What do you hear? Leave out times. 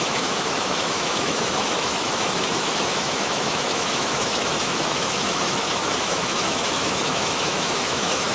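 Steady rainfall: an even hiss of raindrops, unchanging in level.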